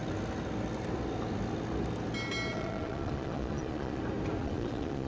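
Komatsu tracked excavator's diesel engine running steadily, with a brief high whine about two and a half seconds in.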